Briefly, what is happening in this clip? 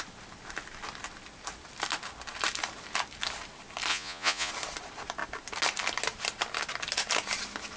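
A 1960 Kellogg's Rice Krispies individual-serving cardboard box being torn open along its perforations, with its wax-paper lining crinkling.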